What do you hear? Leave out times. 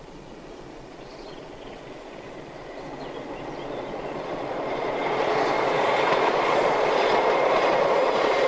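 Electric passenger train running past on the track, its rushing running noise growing louder as it approaches and passes.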